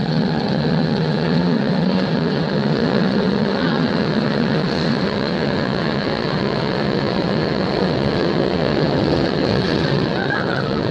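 Athens Metro Line 2 train running through a tunnel, heard from inside the carriage: a loud, steady rush and rumble of the moving train, with a low hum that is strongest in the first half and fades about halfway through.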